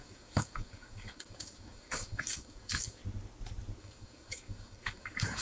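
Slime being handled with the hands: faint, scattered sticky clicks and small pops at irregular intervals, one of the sharpest about half a second in and another pair near the end.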